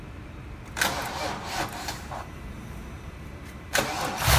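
BMW X5's M62 V8 engine being started as a test during camshaft timing work: a short burst of cranking about a second in, then near the end a louder, sudden crank as the engine catches with a low pulsing run.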